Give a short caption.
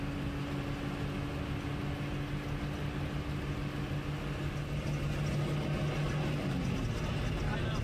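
Bus diesel engine and road noise heard from inside the bus, running steadily under load. The engine note climbs slowly.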